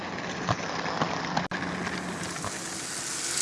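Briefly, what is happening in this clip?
Märklin H0 model train running on metal M-track.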